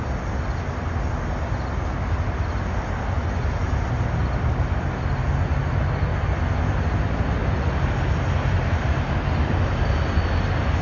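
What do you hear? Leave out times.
CSX diesel locomotive at the head of a double-stack container train, its engine drone and the train's low rumble growing steadily louder as it approaches.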